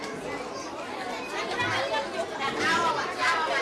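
A crowd of young children talking and calling out over one another, their high voices overlapping, growing louder after the first second or two.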